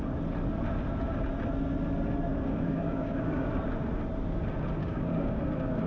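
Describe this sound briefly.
Heavy wind buffeting on a camera microphone riding at speed on a Ryvid Anthem electric motorcycle, with a steady rumble. Faint humming tones drift up and down in pitch underneath.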